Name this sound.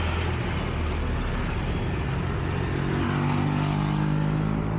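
wok spatula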